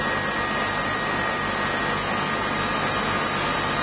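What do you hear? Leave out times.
Large flatbed laser cutting machine running while it cuts acrylic: a loud, steady mechanical hum and whir.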